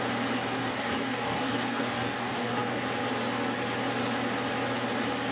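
Clausing metal lathe running at speed with a steady motor and drive hum, as a No. 2 center drill in the tailstock drill chuck bores into the end of a spinning hex bolt.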